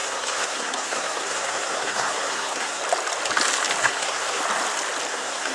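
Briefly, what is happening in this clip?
Shallow river running over rocks: a steady hiss and gurgle of flowing water, with a few faint clicks here and there.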